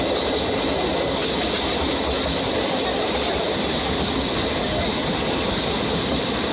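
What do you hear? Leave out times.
Steady rumble and clickety-clack of a train running at speed, heard through an open coach window, with an E6 series Shinkansen running alongside on the next track.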